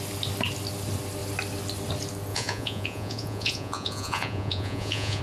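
Hot cooking oil sizzling in a frying pan, with scattered sharp crackles and pops, as fried potato chunks are lifted out with tongs.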